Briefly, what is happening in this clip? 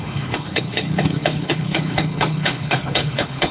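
Komatsu PC60 excavator's diesel engine running with a steady low hum.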